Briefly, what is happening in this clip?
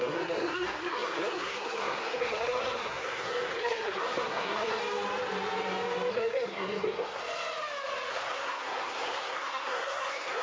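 Several 2013 Formula 1 cars with 2.4-litre naturally aspirated V8 engines racing past one after another. Their overlapping high-pitched engine notes rise and fall continuously as the cars pass and change gear.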